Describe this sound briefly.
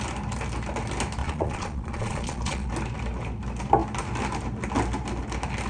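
Frozen mango and pineapple chunks being shaken out of a plastic bag into a Vitamix blender jar: irregular clicks and rattles as the pieces drop.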